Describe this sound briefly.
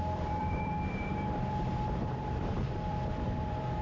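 Motorboat engine running at speed, a steady drone with a high whine, over the rushing hiss of the wake and spray and wind buffeting the microphone.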